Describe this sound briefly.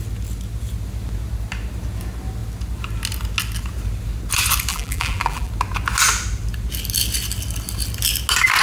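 Small plastic containers and trinkets being handled and opened: a few sharp plastic clicks, and short rattling, crinkling spells as loose sprinkles and glitter are shaken about inside them.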